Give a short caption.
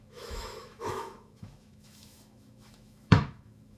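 Several sharp thumps and knocks.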